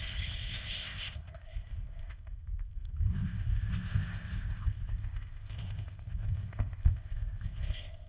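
Low, steady rumble of wind buffeting a handheld camera's microphone as it is carried while walking, with rustling and crackling on top.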